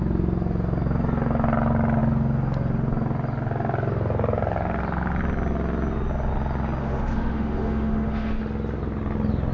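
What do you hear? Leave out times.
V-22 Osprey tiltrotor flying in low, its prop-rotors and engines making a loud, steady low drone that shifts slightly in pitch.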